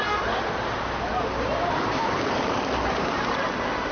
Cachoeira, Bahia, Brazil - Em frente a Universidade Federal do Recôncavo da Bahia - UFRB
Sexta-feira, cinco da tarde, fim de aula. Estou em frente a UFRB olhando e ouvindo os transeuntes e veículos passar.
Gravado com um simples Sony ICD PX312.